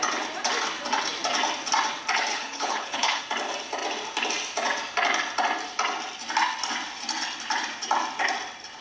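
Clip-clop of horse hoofbeats, a steady even trot of about two or three knocks a second that stops shortly before the end.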